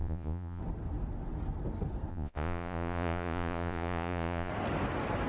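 Deep, steady road rumble inside a moving car's cabin. About two seconds in it cuts off abruptly and gives way to brighter, hissier city traffic noise.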